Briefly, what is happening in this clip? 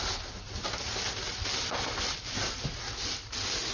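Packing being handled as a new glass stovetop unit is lifted out of its cardboard box: irregular rustling and crinkling of plastic wrap and cardboard, with a few light knocks.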